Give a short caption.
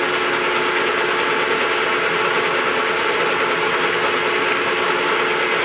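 Clausing-Metosa 24-inch engine lathe running with its spindle and chuck turning.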